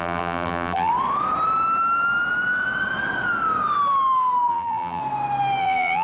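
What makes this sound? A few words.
siren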